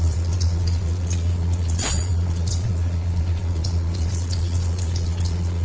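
Vegetable Manchurian balls frying gently in mustard oil in an iron kadai on a low flame, a light scattered crackle of sizzling pops. There is one sharp knock about two seconds in, and a steady low hum underneath.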